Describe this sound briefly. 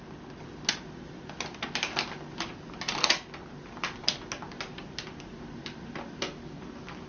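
Stiff paper crinkling and crackling in irregular sharp crackles, bunched into a few flurries, as a cat shifts and settles down onto a paper sheet lining its bed.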